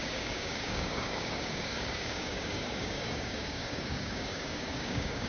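Water pouring from a pipe and over small spillways into concrete fish ponds, a steady splashing rush.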